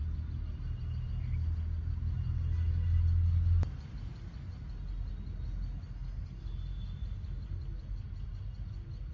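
Loud low rumble that cuts off abruptly with a sharp click about four seconds in, leaving a weaker low rumble.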